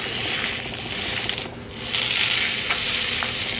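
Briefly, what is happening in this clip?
Tiny sugar sprinkles pouring from a packet into a plastic tray compartment: a fine, hissing pour in two runs.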